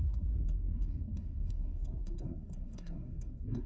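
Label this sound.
car interior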